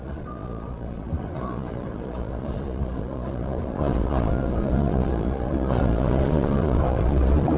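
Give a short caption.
Hankyu 8300 series electric train with a Toyo IGBT inverter arriving and slowing at a platform.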